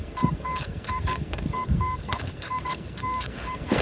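Metal detector giving its target tone: a string of short beeps of one pitch, some longer than others, at irregular intervals as the coil is swept over a clear, strong signal that reads 89 on the display. A louder scraping starts near the end.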